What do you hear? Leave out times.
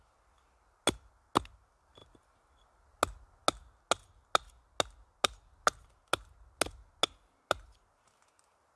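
Hatchet chopping into a thin standing sapling near its base.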